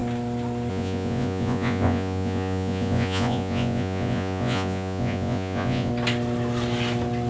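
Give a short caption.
Steady low electrical or machinery hum with a few higher tones held above it, and scattered light clicks and knocks a handful of times.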